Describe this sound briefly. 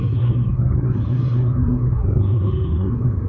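Low, steady rumble of an approaching Union Pacific intermodal freight train.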